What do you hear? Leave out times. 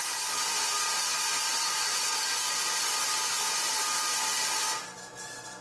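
Vertical bandsaw cutting a strip of 16-gauge sheet steel to length. After a few clicks as the strip is handled.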